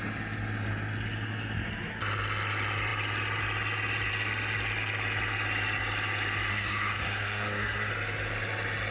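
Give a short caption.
Tractor engine running steadily as the tractor works through a flooded rice paddy, with a constant hum and a hiss of churning water and mud.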